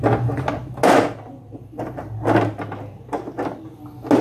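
Plastic frame of an LCD TV being set and snapped onto the backlight panel: a sharp clack about half a second in, a few soft knocks, then a double clack near the end.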